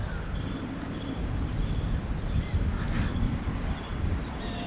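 Wind buffeting the microphone of a head-mounted action camera: a steady, uneven low rumble, with faint short high chirps recurring throughout.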